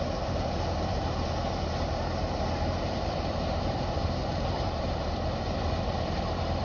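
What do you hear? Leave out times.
Tractor-driven wheat thresher running steadily while bundles of wheat are fed into it: a continuous loud mechanical drone from the threshing drum, with the Massey Ferguson 385's diesel engine running under load beneath it.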